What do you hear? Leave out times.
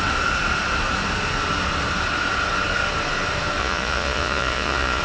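Steady mechanical drone with a constant high-pitched whine and a low rumble underneath, unchanging throughout.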